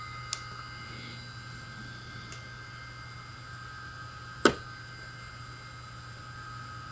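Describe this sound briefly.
Malectrics Arduino spot welder firing weld pulses through hand-held probes onto strip on battery cells.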